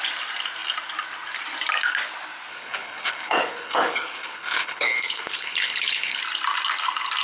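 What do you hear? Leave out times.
Coffee poured from a glass server into a ceramic mug.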